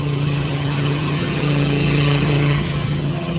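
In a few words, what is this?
vehicle engine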